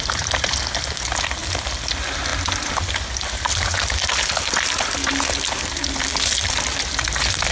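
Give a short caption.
Fish frying in hot oil, a steady dense crackle of small pops and spatters.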